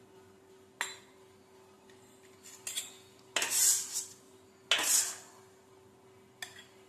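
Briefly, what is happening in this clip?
Stainless-steel bowls and utensils clinking and knocking against a steel thali as the dishes are set down and arranged. There are a series of separate clinks, some ringing briefly.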